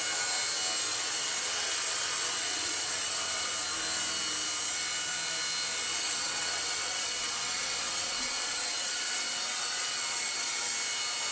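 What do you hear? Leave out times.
Several micro RC helicopters hovering at once make a steady, dense, high-pitched whine from their small electric motors and rotors.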